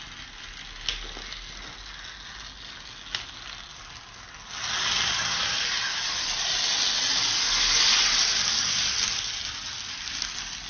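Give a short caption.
Lima model of the SNCF CC 40101 locomotive, its original G-type motor replaced by a CD-ROM drive motor, running at low speed on its track: a faint whirring hiss from the small motor and gears, with scattered clicks.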